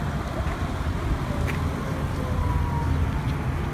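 Jet airliner on approach to land passing overhead: a steady low rumble with a faint whine that slowly falls in pitch.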